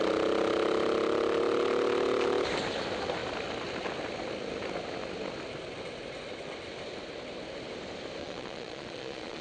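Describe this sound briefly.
Go-kart engine running at high, slowly rising revs.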